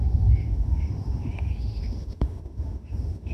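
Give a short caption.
Small birds chirping now and then over an insect's continuous high-pitched trill that wavers slightly in pitch, with a low rumble underneath.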